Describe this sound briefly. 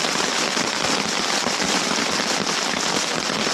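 Heavy rain drumming on a tarp overhead: a dense, steady patter of countless drops, absolutely chucking down.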